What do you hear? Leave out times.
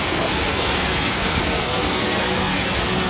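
Steady rushing of the Rain Vortex, a tall indoor waterfall pouring from a glass dome into a pool, heard as an even wash of noise.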